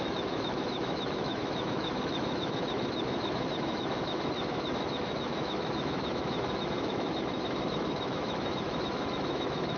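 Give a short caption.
Steady cabin noise of a Merlin helicopter in flight: a constant rush of rotor and turbine noise with several high, steady whining tones from the engines and gearbox.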